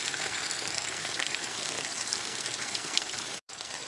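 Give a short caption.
Small muddy stream running along an earthen channel and spilling over a short drop among rocks, a steady rushing, splashing flow.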